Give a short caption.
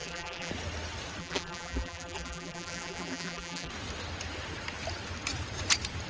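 A short metal spade digging into a rocky, gravelly clam beach, with scattered sharp knocks and scrapes as the blade strikes stones.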